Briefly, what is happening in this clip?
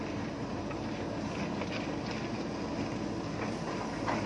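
JCB 3DX backhoe loader's diesel engine running steadily while the backhoe bucket digs into loose stone. Rocks clatter and knock against the bucket in scattered bunches.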